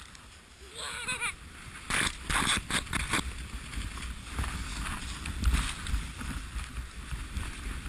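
Sled sliding down a snowy luge run, a steady low rumble and rushing noise of the runners on the snow. A brief high voice about a second in, then a flurry of sharp knocks and bumps between about two and three and a half seconds in.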